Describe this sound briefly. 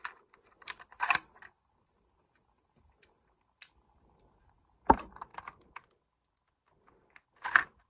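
The bolt of a LEGO-brick Kar98k replica being worked again and again.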